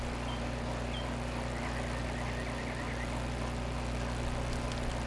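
Microwave oven running: a steady low electrical hum with fan noise, its turntable turning.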